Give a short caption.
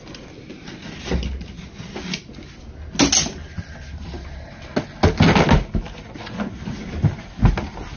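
Items and their packaging being rummaged through and handled: irregular rustling, crinkling and light knocking.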